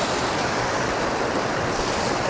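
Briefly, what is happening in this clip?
Water gushing from a drainage outfall pipe into a canal: a steady, unbroken rushing noise.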